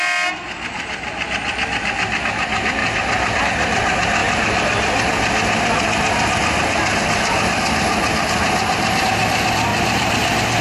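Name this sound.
diesel locomotive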